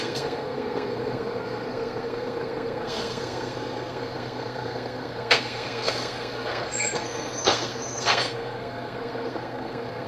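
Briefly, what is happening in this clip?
Mercedes-Benz O 530 Citaro city bus's diesel engine, heard from inside the passenger cabin: a steady low running note with a few sharp clicks and knocks.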